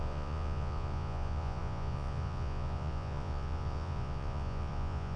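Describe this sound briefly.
Steady, low drone of a Peterbilt semi-truck's diesel engine, heard from inside the cab as the truck drives slowly.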